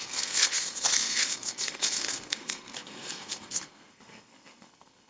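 Moorhens pecking and tearing at grass right beside the microphone: a dense run of crackling, rustling clicks that stops suddenly about three and a half seconds in.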